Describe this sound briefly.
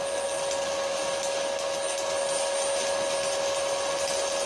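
Stick-welding arc from an S-Pro 200 inverter welder burning an LB-52U 2.6 mm basic-coated electrode on steel.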